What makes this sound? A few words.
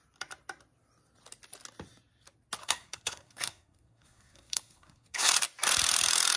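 impact wrench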